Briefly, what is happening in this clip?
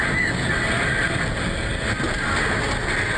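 Car driving on a wet street, heard from inside the cabin: steady engine rumble and tyre noise.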